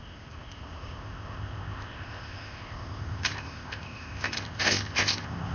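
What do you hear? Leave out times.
Power drill driving screws into the corner of an aluminum window frame: brief runs of the drill's high motor whine.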